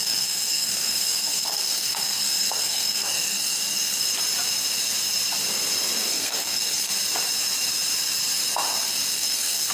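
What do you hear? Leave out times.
Sheet-steel feed trough sections and their black joint connector knocking and clicking now and then as they are handled and pressed together, over a steady high hiss.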